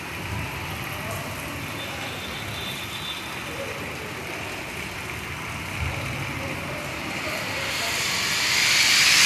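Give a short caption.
Heavy monsoon rain falling steadily on leaves and roofs.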